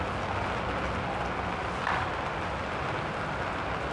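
Steady hiss of outdoor background noise picked up by the camera microphone, with one short sharp click about two seconds in.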